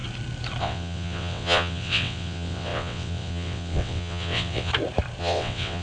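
Plastic dog puzzle toy being nosed and pushed by a puppy: irregular small clicks, taps and knocks of its plastic pieces and base, with one sharper knock about two-thirds of the way through.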